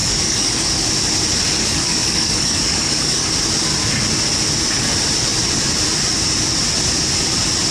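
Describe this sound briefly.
Tubular fabric heat-setting machine running.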